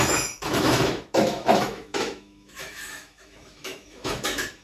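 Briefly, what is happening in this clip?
Kitchenware being handled.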